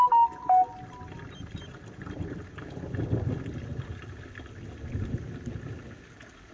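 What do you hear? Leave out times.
Distant thunder rumbling low during a thunderstorm.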